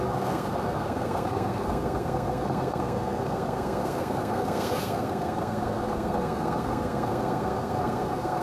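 Steady engine drone with no change in pitch, and a short hiss about four and a half seconds in and again near the end.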